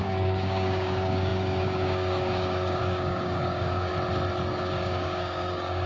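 Small outboard motor on the boat ahead running steadily at cruising speed while it tows a disabled speedboat on a rope, with the hiss of water rushing past the hull.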